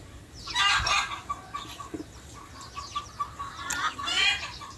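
Chickens clucking faintly in two short bouts, one about a second in and another around four seconds in, with a faint steady high tone between them.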